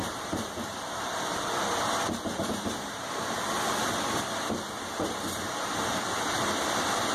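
Steady rush and rumble of a new MBTA Red Line 1900-series subway car running through the tunnel, heard from inside the car.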